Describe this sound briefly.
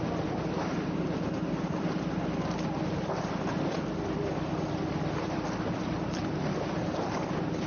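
Small open boat's motor running steadily at cruising speed, with the rushing wash of its wake churning at the stern.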